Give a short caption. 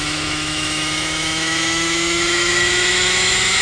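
Align T-Rex 700N RC helicopter's nitro glow engine and rotor head spooling up on the pad, the pitch rising steadily and the sound growing louder.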